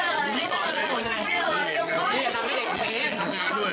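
Several people talking at once around a dinner table: continuous, overlapping conversational chatter.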